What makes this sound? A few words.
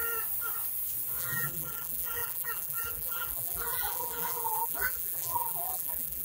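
chicken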